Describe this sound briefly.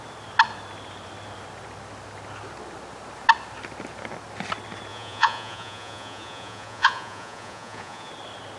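Wild turkey clucks: short, sharp single notes.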